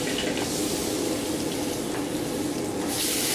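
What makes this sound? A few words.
frying pan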